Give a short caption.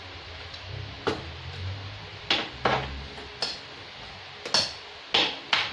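Metal spoon clinking against a stainless steel bowl while stirring sliced mango in thick syrup.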